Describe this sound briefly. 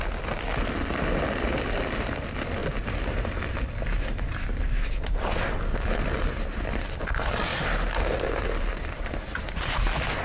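Hands crushing, scooping and squeezing powdery crumbled gym chalk: irregular soft crunching and rustling, with a few sharp crackles as clumps break.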